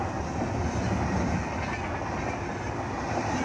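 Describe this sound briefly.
Diesel-hauled express passenger train passing close at speed.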